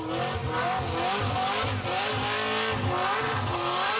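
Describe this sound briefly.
Car doing a burnout: the engine revs hard, its note rising and falling over and over, while the spinning tyres make a steady rushing screech against the pavement.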